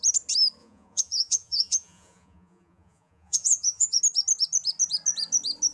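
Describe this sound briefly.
Male sunbird singing.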